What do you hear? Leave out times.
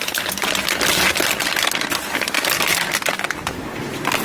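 Food packages being handled and taken out of a refrigerator: plastic bags crinkling, with irregular clicks and knocks of boxes and containers.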